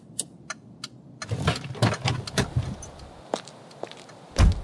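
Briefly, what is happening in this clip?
A few sharp clicks inside a car.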